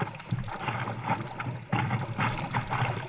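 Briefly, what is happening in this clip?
Water sloshing and splashing against a stand-up paddleboard.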